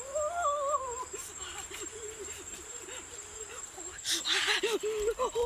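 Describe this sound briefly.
A steady high-pitched insect drone over faint ambient noise.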